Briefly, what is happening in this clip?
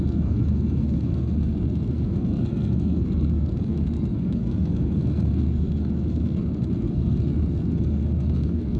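Steady low rumble of a jet airliner's engines and rushing air, heard from inside the passenger cabin during the climb after takeoff.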